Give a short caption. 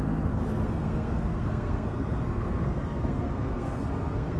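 Cabin sound of a 2003 Toyota Tacoma pickup driving on the road: steady engine and tyre noise.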